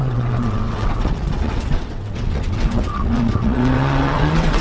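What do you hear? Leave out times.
Seat Ibiza TDI rally car's turbodiesel engine, heard from inside the cabin, accelerating hard.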